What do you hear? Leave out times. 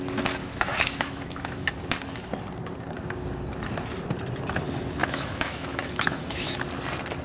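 Hockey sticks clacking against a ball and the pavement during a roller hockey game, as irregular sharp knocks scattered throughout, over a steady low hum.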